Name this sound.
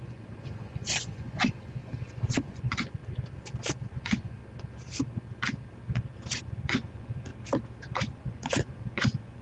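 trading cards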